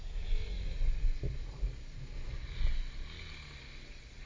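Off-road motorcycle engine running on a muddy dirt track, its note wavering up and down, with a single knock about a second in.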